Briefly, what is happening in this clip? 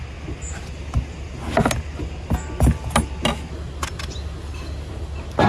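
Kitchen knife cutting the stem ends off eggplants and knocking down onto a wooden cutting board.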